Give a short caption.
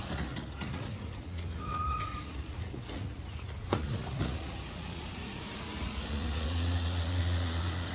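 Rear-loading garbage truck's diesel engine running, its pitch rising and falling several times as the truck creeps along and stops between pickups.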